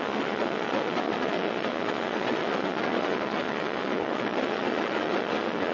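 Steady rush of road and wind noise heard inside a Toyota Land Cruiser's cabin as it drives along a sealed road.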